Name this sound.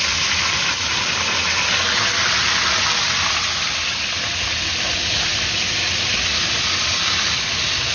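frying fish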